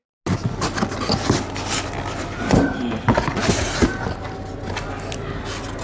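Cardboard box packaging being handled: rustling and scraping as a white foam insert is pulled out, with scattered sharp clicks and knocks. It starts suddenly about half a second in after dead silence.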